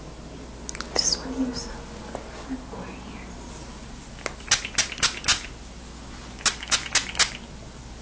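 A hand-held spray bottle misting in two quick sets of four short sprays, the sets about two seconds apart, after some soft rustling.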